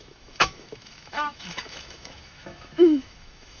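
One sharp chop about half a second in: the chisel blade of a dodos, a long-poled palm harvesting chisel, striking the stalk of an oil palm fruit bunch.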